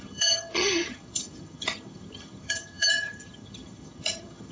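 Chopsticks and a spoon clinking against a white ceramic bowl as noodles and vegetables are mixed: a handful of sharp ringing clinks, the loudest about half a second in and again about three seconds in.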